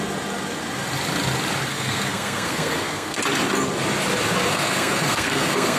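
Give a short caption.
Electric shoe eyelet-setting machine running steadily.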